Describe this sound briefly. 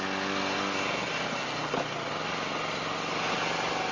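Snowmobile engine running as it tows a loaded sled over snow, its pitch rising and falling as the speed changes, over a steady rushing noise.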